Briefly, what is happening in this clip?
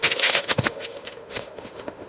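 Papers and bags being handled and pulled out of a car's interior: irregular rustling and crinkling with scattered clicks and knocks.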